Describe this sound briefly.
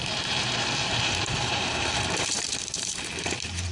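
Green Machine drift trike's hard plastic wheels rolling and grinding over asphalt, growing louder as it comes closer.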